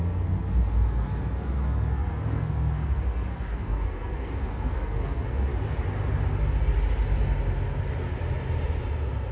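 Steady, dense rumbling noise with a heavy low end and no clear rhythm or tone.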